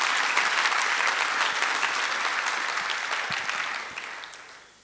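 Audience applauding, fading away about four to five seconds in.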